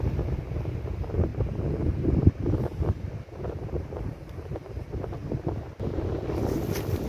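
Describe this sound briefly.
Wind buffeting the microphone in uneven gusts, a low rumble that swells and fades. Scattered crunches of footsteps on dry leaves and twigs run through it.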